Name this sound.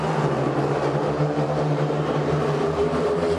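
speedway motorcycle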